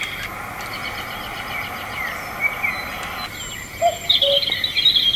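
Roffie N600 white noise machine playing its bird-sound preset through its small built-in speaker: recorded birds chirping in short calls over a steady hiss of background noise.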